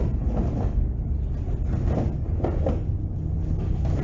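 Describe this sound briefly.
A karateka's footwork and strikes on a matted dojo floor during a three-technique combination, heard as faint scuffs and snaps over a steady low rumble.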